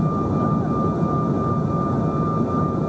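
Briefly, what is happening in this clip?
Steady airliner cabin noise in a Bombardier CRJ900: the rush of air and engine noise from its rear-mounted GE CF34 turbofans, with a steady whine on top.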